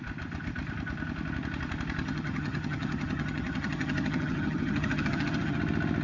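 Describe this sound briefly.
Kubota ZT120 single-cylinder diesel engine of a two-wheel walking tractor running steadily while it pulls a trailer loaded with rice sacks.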